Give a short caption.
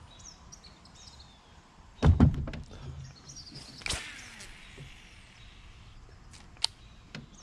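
Birds chirping faintly over outdoor background noise.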